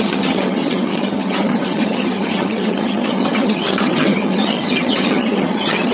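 Pit bull puppy licking a treat from a small cup held in a hand: quiet, irregular wet tongue clicks and smacks.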